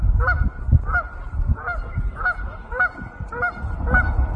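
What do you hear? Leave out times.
Geese honking.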